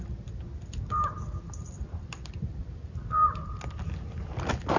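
A bird calls twice, two short clear calls about two seconds apart, the second louder. Between them come faint small clicks and clinks of a metal measuring cup, and near the end a brief swish as dry ingredients are tipped into a stainless steel bowl.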